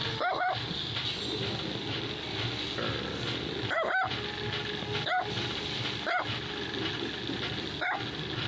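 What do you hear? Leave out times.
Chinese Crested dog barking in short, sharp yaps, about a dozen of them in loose bouts, some coming in quick pairs.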